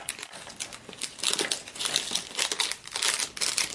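Plastic MRE ration packets crinkling and rustling as they are handled, a dense, irregular crackle.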